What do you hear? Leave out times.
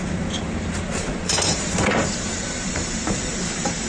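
Pine strips and a tape measure being handled on a wooden workbench: scattered knocks and clicks as the wood is set down and shifted and the tape is worked.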